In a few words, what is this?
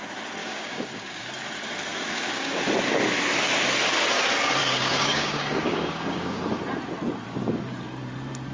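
squeal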